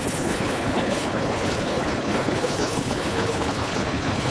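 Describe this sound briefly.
Freight train cars rolling past close by, a loud steady rumble of steel wheels on rail.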